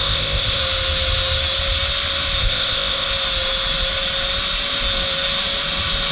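Electric drill running slowly and steadily with a thin whine, twisting two wires clamped in a vise into a twisted pair, over a steady hiss.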